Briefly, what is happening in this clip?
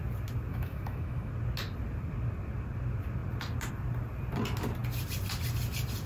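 Soft rubbing and rustling of pajama fabric and hands as a person shifts on a bed.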